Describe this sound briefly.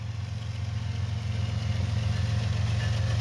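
Canadian Pacific freight train at a level crossing.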